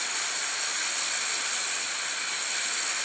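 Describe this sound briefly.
Kärcher K2 Compact pressure washer's high-pressure water jet spraying against a textured outdoor wall: a steady, unbroken hiss.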